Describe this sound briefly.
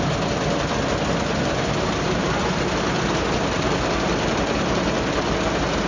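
Rice mill running steadily: a loud, even machine drone with a fast low pulse as the mill hulls the rice, milled grain and husk pouring down its chutes.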